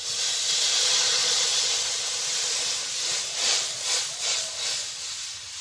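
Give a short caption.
Water poured into a hot, empty wok, hissing as it flashes to steam.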